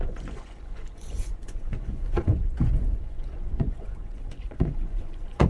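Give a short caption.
Wind buffeting the microphone aboard a small boat, with a string of knocks and thumps on the hull and deck.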